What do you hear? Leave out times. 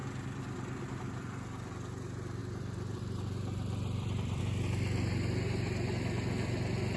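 Walk-behind petrol stump grinder running, its engine working steadily as the cutter wheel grinds into the stump and soil.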